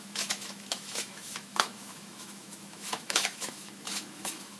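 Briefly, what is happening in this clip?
Tarot cards being shuffled by hand: faint, irregular soft flicks and slides of the cards.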